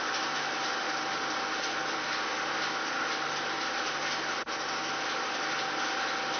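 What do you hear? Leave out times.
Home-movie film projector running: a steady mechanical whirr with a constant high whine and a regular low pulse beneath it.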